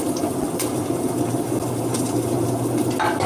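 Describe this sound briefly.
A metal spoon stirring in a large stainless steel stockpot, clinking and scraping against the pot's sides and rim.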